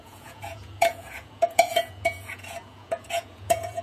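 Metal spoon clinking and scraping against a steel plate while working the white jelly mixture: about a dozen irregular, ringing clinks that start about a second in.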